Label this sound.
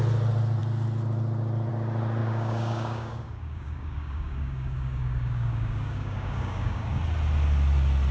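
rally car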